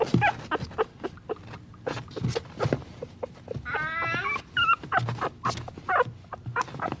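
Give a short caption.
A dog yipping and whimpering.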